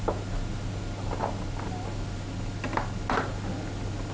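A handful of light, sharp clicks at uneven intervals, the loudest about three seconds in, over a steady low hum.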